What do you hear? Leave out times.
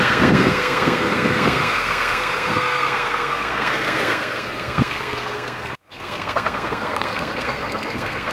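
Land Rover Freelander 2's engine running steadily as it wades through water, with water swishing and splashing and a few thumps.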